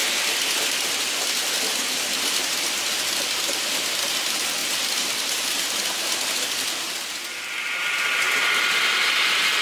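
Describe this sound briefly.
N-scale model trains running on the layout's track, a steady hiss of small wheels and motors.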